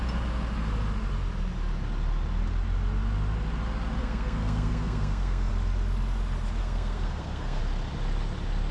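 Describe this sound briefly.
Diesel engine of a JLG 10/55 telescopic handler running under hydraulic load as it lifts logs off a log truck, its engine speed rising and falling as the boom works.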